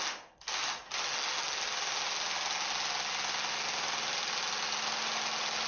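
Cordless impact wrench hammering on the forcing screw of a three-jaw puller, pulling the harmonic balancer off a Chevy 283 V8's crankshaft: a few short bursts, then one unbroken run of about five seconds.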